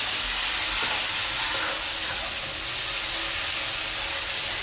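Red masala paste frying in hot oil in a steel pan, a steady sizzle as a ladle stirs it: the tadka for a fish curry gravy.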